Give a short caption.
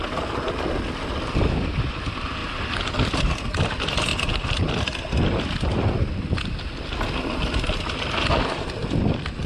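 Polygon Siskiu D5 mountain bike riding down a dirt trail: tyres rumbling over the ground with irregular rattles and knocks from the bike, and wind on the camera's microphone.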